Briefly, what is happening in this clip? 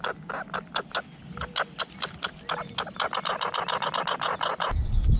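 Wild birds chirping and calling.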